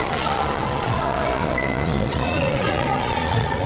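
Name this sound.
badminton racket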